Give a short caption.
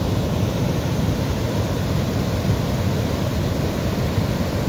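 River water pouring over a low concrete weir, a steady rushing splash of falling sheets of water hitting rock and pooled water below.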